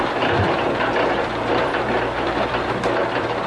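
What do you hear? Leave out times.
Rain pattering on window glass, with scattered drips over a steady low hum.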